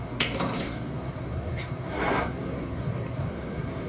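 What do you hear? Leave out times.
A metal spoon clinking and scraping against an enamelled cast-iron pot while chili is stirred.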